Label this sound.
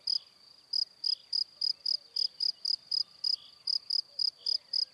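cricket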